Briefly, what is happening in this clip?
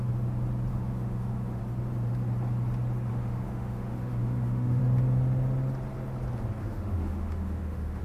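Car engine and road noise heard from inside the cabin while driving.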